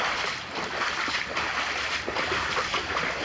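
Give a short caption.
Floodwater rushing across a road in a steady, loud torrent.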